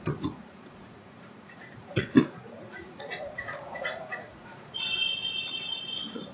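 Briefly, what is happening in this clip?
Computer mouse clicking: two quick pairs of sharp clicks.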